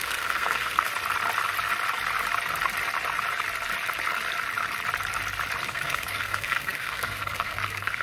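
Battered shrimp deep-frying in hot oil: a steady, dense sizzle with fine crackling.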